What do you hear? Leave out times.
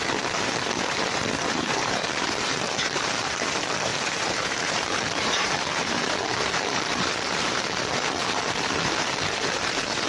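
Steady rain falling: an even hiss of drops with many small taps, holding at the same strength throughout.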